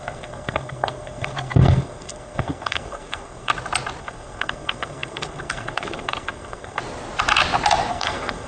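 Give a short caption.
Small clicks and light rattles of hands turning green thumbscrews to fasten a quick-mount bracket to the top and bottom of a field monitor.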